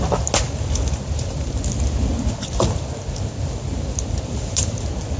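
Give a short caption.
Wood campfire crackling.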